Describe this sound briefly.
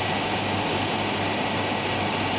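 Heidelberg GTO four-colour offset printing press running steadily, a dense mechanical clatter over a steady hum.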